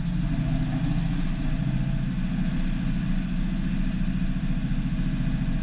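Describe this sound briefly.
The turbocharged Cummins NH-180 six-cylinder diesel of an International F-210D dump truck running steadily as the truck drives along, heard from inside the cab.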